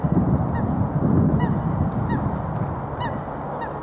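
Waterbirds honking: about six short, pitched calls, each bending slightly down in pitch, repeated at irregular intervals over a low, uneven rumble.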